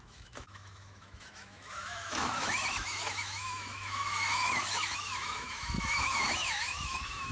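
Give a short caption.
Electric motor of a Traxxas Slash RC truck whining.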